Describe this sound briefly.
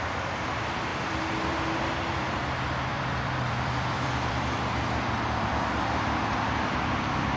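Jet engines of a United Airlines wide-body airliner rumbling as it rolls out on the runway after landing.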